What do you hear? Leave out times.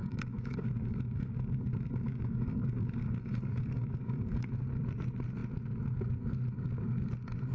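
Steady loud wind rumble over the microphone of a camera moving fast along a dirt trail, with scattered light clicks and rattles.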